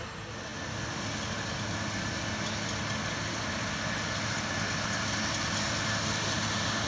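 Claas Lexion combine harvester running under load while harvesting: a steady heavy engine and machinery drone that changes about half a second in and then grows gradually louder.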